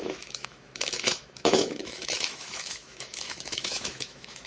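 Foil wrapper of a football trading card pack crinkling and tearing as it is ripped open by hand, in an irregular run of crackles and rustles, loudest about two seconds in.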